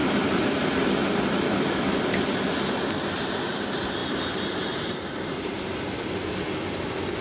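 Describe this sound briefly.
Maple sap at a rolling boil in the pan of a homemade wood-fired evaporator.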